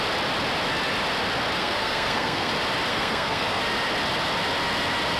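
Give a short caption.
Radio-controlled model jet in flight, picked up by a camera on its own fuselage: a loud steady rush of engine and airflow with a whine that drifts slightly up and down in pitch.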